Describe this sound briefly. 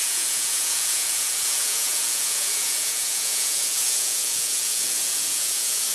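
CNC laser cutter cutting 20 mm aluminium plate: a steady, loud hiss of the assist-gas jet blasting through the cut.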